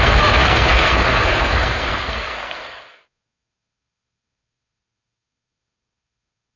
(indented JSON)
{
  "title": "Borbeck - Mitte, Essen, Deutschland - essen, schloß borbeck, lake with fountains",
  "date": "2014-04-16 15:20:00",
  "description": "Auf einer Veranda am Teich des Schloß Borbeck. Der Klang von drei Wasserfontänen und einem kleinen Seezufluß. Im Hintergrund Verkehrsgeräusche von der Schloßstraße.\nAt the small lake of Schloß Borbeck. The sound of three water fountains and a small stream running into the lake. In the distance traffic from the Schloßstreet.\nProjekt - Stadtklang//: Hörorte - topographic field recordings and social ambiences",
  "latitude": "51.47",
  "longitude": "6.94",
  "altitude": "71",
  "timezone": "Europe/Berlin"
}